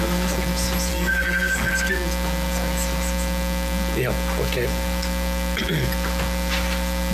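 Steady electrical mains hum on the meeting-room audio system, with a short high tone about one and a half seconds in and a few brief faint sounds a little past the middle.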